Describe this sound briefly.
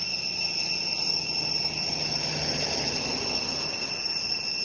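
Steady high-pitched insect drone.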